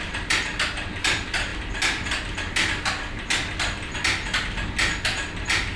enscherange, rackesmillen, belt drive
Inside the historical mill, in a room at the ground floor directly behind the mills running water wheel. The sound of the bell drive running with a constructed imbalance here that operates the mechanics in the first floor.
Endcherange, Rackesmillen, Riemenantrieb
Innerhalb der Mühle in einem Raum im Erdgeschoss direkt hinter dem laufenden Wasserrad. Die Känge des Riemenantriebs der hier mit einer Unwucht konstruiert die Maschinerie im 1. Stock antreibt.
La roue du moulin. Le bruit de l’eau qui s’accumule dans les espaces de la roue à aubes et qui commence à actionner la roue.
23 September 2011, 19:09